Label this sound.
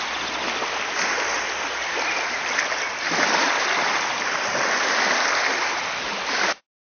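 lake waves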